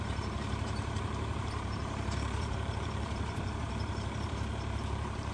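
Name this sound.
tractor engine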